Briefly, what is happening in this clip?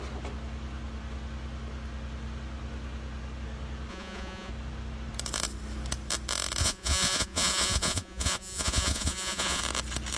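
Lincoln 140 MIG welder arc crackling as a flange is welded onto a steel roof.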